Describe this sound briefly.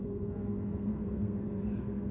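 Steady hum inside an Airbus A220-300's cabin while the jet stands being de-iced, with a low rumble under two held droning tones.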